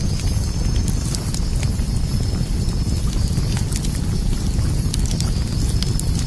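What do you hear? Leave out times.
Campfire crackling.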